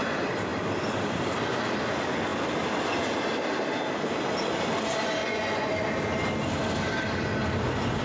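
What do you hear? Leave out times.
Double-stack intermodal freight train of loaded well cars rolling past steadily, wheels clattering over the rail joints, with faint thin squeals from the wheels now and then.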